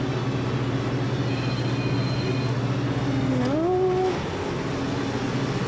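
Steady low hum of a shop's background noise. A little under four seconds in comes one short rising voice sound, like a questioning "hm".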